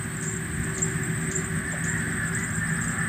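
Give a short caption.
Steady outdoor background noise: a low rumble with a faint, even high-pitched buzz over it.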